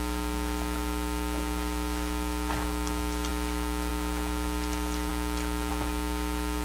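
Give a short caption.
Steady electrical mains hum.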